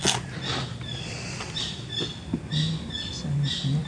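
Birds chirping, short high calls repeating every half second or so, with a sharp click about a quarter second in.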